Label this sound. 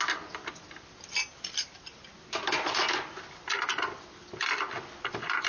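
pliers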